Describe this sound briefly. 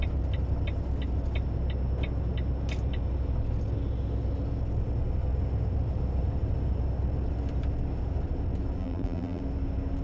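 Steady low rumble of a car driving along.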